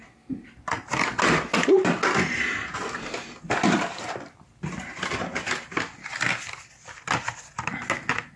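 Hot Wheels cars in blister-pack cards being rummaged through in a plastic storage tote: plastic blisters and card backs clattering and crinkling in irregular clicks and rustles.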